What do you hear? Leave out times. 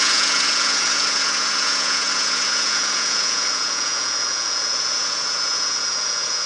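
P-51 Mustang's Packard Merlin V-12 engine, heard from inside the cockpit, throttled back for landing.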